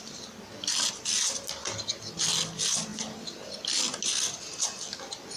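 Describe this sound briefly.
Metal vegetable peeler scraping the skin off a raw green mango in short, repeated strokes that come in irregular runs.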